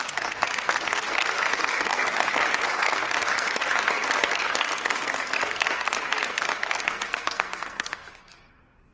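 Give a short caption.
Audience applause, with one person clapping close by.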